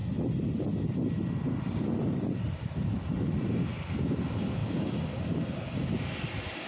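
Airbus A319 jet engines running at takeoff power as the airliner accelerates down the runway: a loud rumble with a higher hiss that swells about halfway through and again near the end. Wind buffets the microphone.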